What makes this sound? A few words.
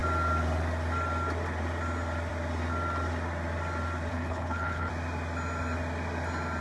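reversing alarm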